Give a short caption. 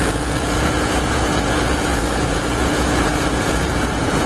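1995 JCB 214S backhoe loader's diesel engine running steadily with a constant hum while the backhoe arm is worked.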